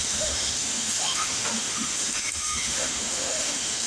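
Electric arc welding: the arc gives a steady, even hiss and crackle throughout.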